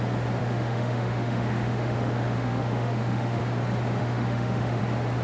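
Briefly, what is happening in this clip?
Steady ventilation noise of an indoor pool hall with a constant low hum.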